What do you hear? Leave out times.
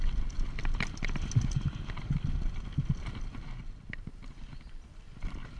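Mountain bike rattling over a bumpy grass and dirt trail: a dense run of clicks and knocks from the chain and frame jolting on the rough ground, over a low wind rumble on the microphone.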